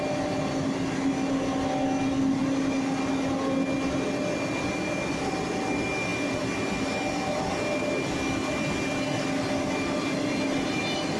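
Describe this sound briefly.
Wimak Safir 2128 CNC router running: a steady mechanical hum and noise with several held whining tones as the head travels over the board.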